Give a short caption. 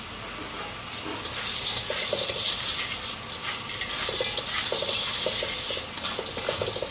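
Spatula scraping and tossing small fried tempe pieces around a wok over a gas flame, with light sizzling of the oil.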